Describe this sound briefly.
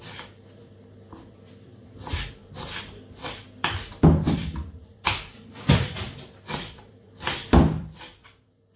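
Kitchen knife cutting raw mango into cubes on a wooden cutting board.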